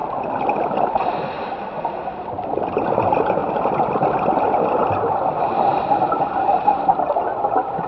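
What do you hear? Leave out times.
Scuba diver's regulator breathing heard through an underwater camera housing.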